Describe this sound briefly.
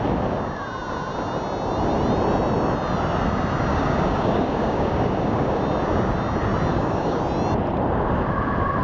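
Airflow of a paraglider in flight rushing over the camera microphone, steady throughout.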